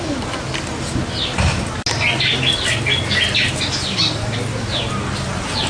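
Small birds chirping, a quick run of short, high, falling chirps, with a single sharp knock shortly before they start.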